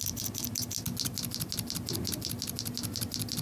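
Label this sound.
keyboard switch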